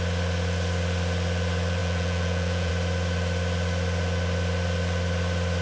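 Engine running steadily at a constant speed at a grain silo loadout: a deep, even hum with a fainter higher whine over it.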